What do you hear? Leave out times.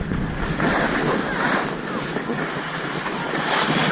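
Skis hissing and scraping over packed snow, a rushing noise that swells and eases, with wind buffeting the microphone in low rumbles.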